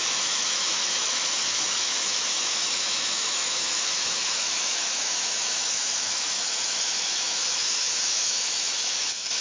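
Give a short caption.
Isle of Man Railway narrow-gauge steam locomotive letting off steam: a loud, steady hiss that starts suddenly.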